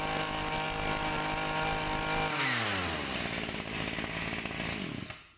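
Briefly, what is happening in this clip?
Small 23 cc two-stroke brush cutter engine (32 mm bore) starting and revving up to high speed.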